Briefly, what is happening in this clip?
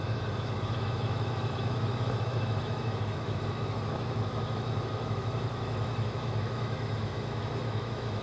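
Polaris Ranger side-by-side's engine running steadily while under way, a low even drone.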